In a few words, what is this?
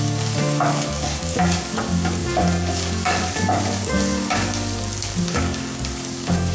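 frying food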